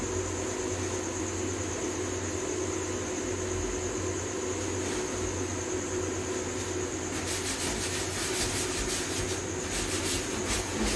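Steady machine hum with a constant tone and low rumble. From about two-thirds of the way in, a rapid run of faint crackles is added.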